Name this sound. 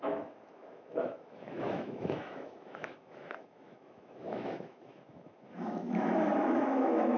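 chanting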